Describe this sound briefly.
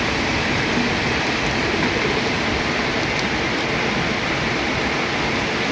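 Steady, even rush of heavy rain and storm floodwater running over a paved street.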